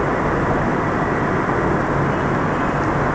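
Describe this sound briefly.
Steady, even background noise with no distinct events: the room tone of the lecture recording, a dull hiss and rumble that stays at constant loudness.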